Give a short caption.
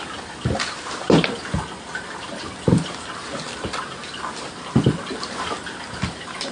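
Air Jordan 1 high-top sneakers stepping and shuffling on a wooden plank floor: irregular thumps and scuffs.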